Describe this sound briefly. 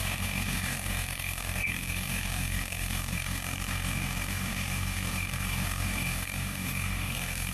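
Swaraj 843 XM tractor's three-cylinder diesel engine running steadily under load while pulling a tined cultivator with the lever fully down, holding its rpm without dropping.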